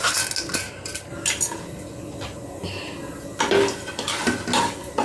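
Wooden spatula stirring mustard seeds and dals frying in oil in a kadai, with scattered clicks and knocks against the pan and one louder knock near the end.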